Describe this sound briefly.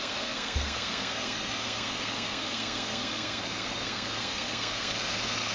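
Steady jet whine and rumble from a parked Qatar Airways Cargo Boeing 777.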